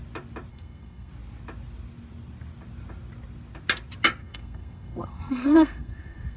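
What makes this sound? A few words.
handling noise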